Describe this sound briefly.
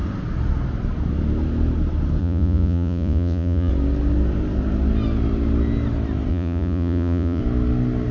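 Street traffic: a motor vehicle's engine running close by over a steady low rumble.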